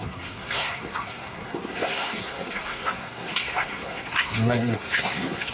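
Footsteps splashing and scuffing irregularly on the wet floor of a brick culvert tunnel, over a faint hiss of running water. A brief low voice sound comes about three-quarters of the way through.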